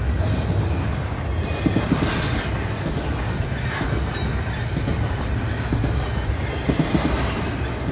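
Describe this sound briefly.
Double-stack intermodal container train rolling past: a steady rumble of steel wheels on the rails with scattered clicks and clacks as the well cars go by.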